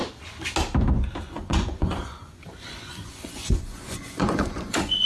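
Door being handled: a series of sharp knocks and thumps, about seven of them, the loudest around a half and one and a half seconds in.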